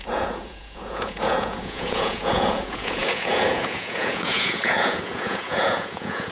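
A mountaineer breathing hard and fast while climbing a steep snow slope, in short rasping gasps about two a second: laboured breathing from exertion in thin, high-altitude air. A few light knocks, likely the ice axe biting into the snow, sound among the breaths.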